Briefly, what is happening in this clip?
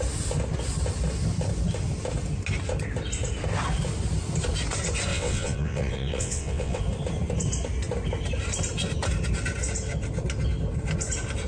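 Light clinks and scrapes of metal camp cookware being handled, with a couple of sharper knocks, over a low steady rumble; birds chirp faintly now and then.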